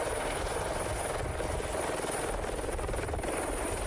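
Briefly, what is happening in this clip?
Eurocopter EC120 light helicopter hovering low: loud, steady rotor chop with a fast even beat, a deep rumble and a thin high turbine whine.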